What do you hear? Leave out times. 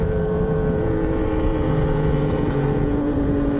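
Motorcycle engine running steadily at highway cruising speed, heard from the rider's position over heavy wind rush on the microphone.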